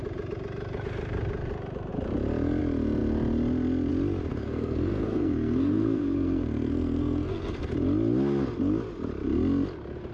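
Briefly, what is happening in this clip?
Beta enduro dirt bike engine running under riding load, its pitch rising and falling repeatedly as the throttle is worked.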